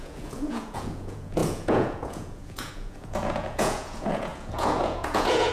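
A plastic squeegee rubbing and scraping over wet paint protection film in a series of irregular strokes, pushing trapped water and bubbles out from under the film.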